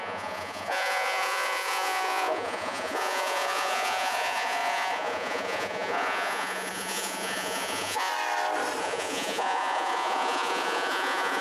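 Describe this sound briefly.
Diesel freight locomotive air horns blowing a series of long and short blasts, from several different trains in turn. Between and under the horn blasts comes the clatter of a passing train's wheels on the rails.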